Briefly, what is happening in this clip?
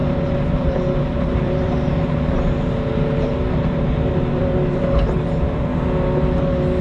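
Diesel engine of a compact excavator running at a steady, constant speed, its pitch holding without revving up or down, with a few faint clicks.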